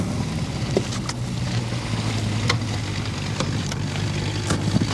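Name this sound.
outboard motor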